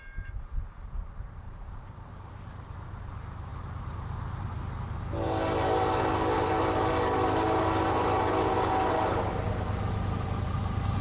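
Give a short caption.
Air horn of a Norfolk Southern diesel freight's lead locomotive, the Interstate heritage unit, blowing the grade-crossing signal: long, long, short, long.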